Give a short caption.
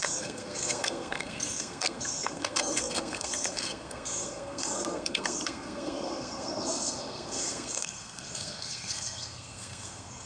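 Small birds chirping repeatedly, with irregular sharp clicks and taps scattered throughout, a few of them louder than the rest.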